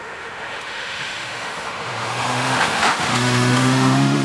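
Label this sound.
rally car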